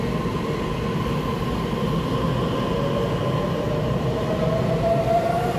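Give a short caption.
A TRA EMU3000 electric multiple unit pulling along an underground platform, its motors whining higher and higher as it gathers speed, over wheel rumble that grows louder.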